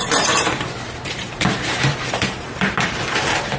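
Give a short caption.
A utensil scraping and clinking against a cake pan as a chocolate cake is cut, in irregular clusters of sharp scrapes and clicks with short pauses between.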